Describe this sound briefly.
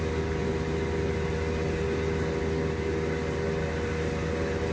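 Wake boat's engine running steadily at a constant speed, a drone with several fixed tones that does not change, over the rushing, splashing water of the wake behind the boat.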